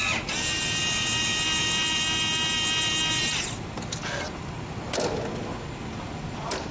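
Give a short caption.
Small electric drive whining with several steady high tones as the Mercedes ESF 2019's robot warning triangle is lowered from under the rear bumper.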